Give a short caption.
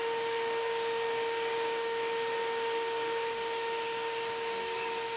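Benchtop table saw running with a steady high whine while a drawer-front board is fed through the spinning blade and cut.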